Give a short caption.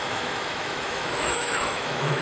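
Steady broad roar of machinery in an exhibition hall.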